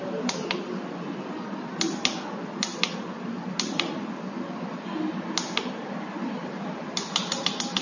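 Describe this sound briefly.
Push-buttons on a handheld borescope's monitor being pressed, clicking to rotate and zoom the image.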